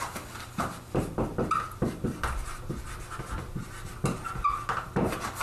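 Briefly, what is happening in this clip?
Dry-erase marker writing on a whiteboard: a run of short strokes with a few brief squeaks as letters are written.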